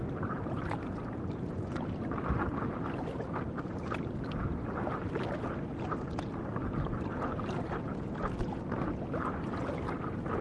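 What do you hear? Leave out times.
Water splashing and trickling around a stand-up paddleboard as it is paddled across calm sea, with many small splashes and drips from the paddle strokes.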